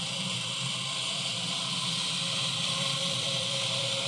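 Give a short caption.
Small electric drive motors and gearing of model car-system trucks (a Unimog and an Econic) running as they drive around the road layout: a steady high whir, with a faint hum that comes and goes.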